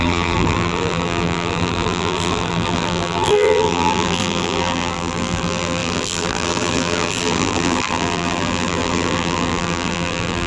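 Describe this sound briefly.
Mercedes-Benz tour coach's diesel engine running as the bus climbs the grade toward and past.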